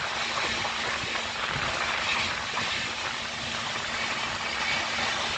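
Express passenger train running at speed, heard from an open coach window: a steady rush of wind and wheel-on-rail noise with a faint low hum underneath.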